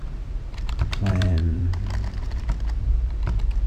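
Computer keyboard keys clicking in a quick, irregular run of typing, starting about a second in.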